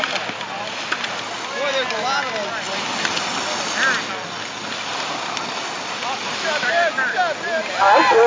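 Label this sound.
wind noise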